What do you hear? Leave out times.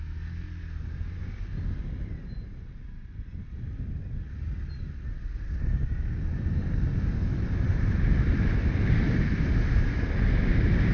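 Yamaha motorcycle riding through city traffic, picked up by the helmet camera's built-in microphone.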